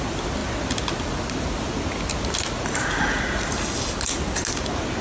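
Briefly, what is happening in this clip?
Fingers picking at the plastic wrapping on a small lipstick tube: scattered small plastic clicks and brief faint crinkling.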